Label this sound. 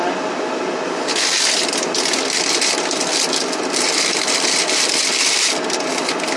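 plastic bag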